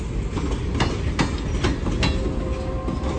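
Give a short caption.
Freight cars of a passing train rolling by: a steady low rumble of steel wheels on rail with frequent clicks and clanks over the rail joints.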